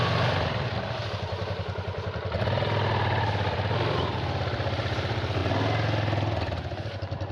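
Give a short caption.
A 250 cc single-cylinder motorcycle engine revving up and down as the bike is worked slowly through mud and over branches.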